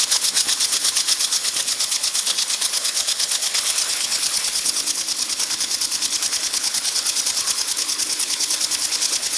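3D-printed single-cylinder compressed-air engine running fast on a blow gun at 60 psi: a steady hiss of air with a rapid, even puffing clatter of the exhaust and plastic parts.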